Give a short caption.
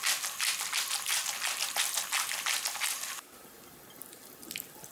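Spaghetti in an egg-and-cheese sauce being worked with metal tongs in a hot frying pan.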